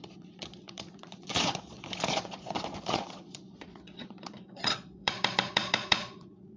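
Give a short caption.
A paper-and-plastic tapioca flour bag being handled: crinkling and rustling in bursts.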